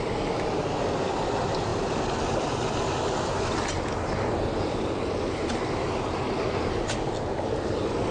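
Steady rushing of river water flowing over rocks, with a few faint clicks near the middle and end.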